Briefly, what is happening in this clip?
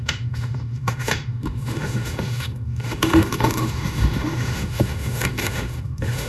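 Paper and cardboard being handled: a small kraft-paper packet rustling, crinkling and tearing open.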